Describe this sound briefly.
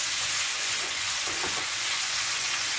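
Prawns sizzling in butter and garlic in a frying pan, a steady hiss, while a spatula stirs them with a few soft scraping strokes against the pan.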